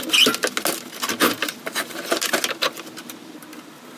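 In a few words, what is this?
cable handling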